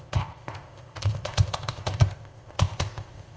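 Computer keyboard being typed on: quick, irregular keystroke clicks in short runs with brief pauses between them, as login details are entered.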